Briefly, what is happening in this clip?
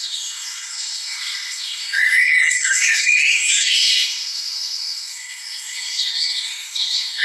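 Songbirds singing.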